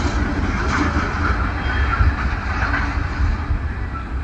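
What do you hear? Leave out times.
Freight train rolling past on the rails, its noise fading steadily as it moves away.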